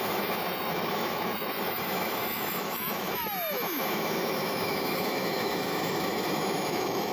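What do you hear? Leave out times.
JetCat 160SE turbine of an RC A-4 Skyhawk jet, heard from an onboard camera: a steady high whine over rushing air.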